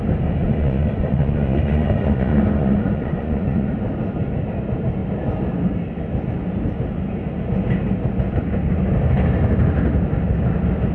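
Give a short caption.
Indian Railways intercity express running past an electric locomotive and passenger coaches.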